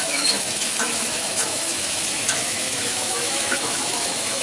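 Pork sausages and chopped onions sizzling on a hot flat steel griddle, a steady frying hiss, with a few light clicks of metal tongs turning them.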